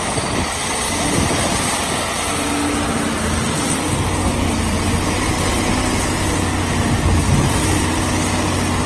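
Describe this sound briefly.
Komatsu PC450LC excavator's diesel engine running under hydraulic load, its pitch shifting as it digs and swings.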